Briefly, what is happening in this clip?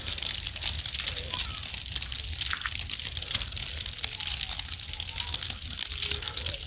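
Falling wet snow pattering steadily as a dense, fine crackle of tiny ticks, over a low steady rumble.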